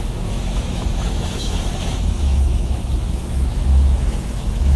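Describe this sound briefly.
Garden hose spray nozzle rinsing a car's wheel, tyre and wheel well.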